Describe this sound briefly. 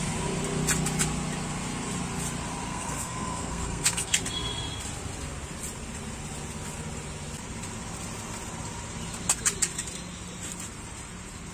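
Street food vendor's hands preparing pani puri: soft rustling and a few light clicks as puris are filled and set on a paper plate on a steel tray, and a hand reaches into a plastic bag of puris.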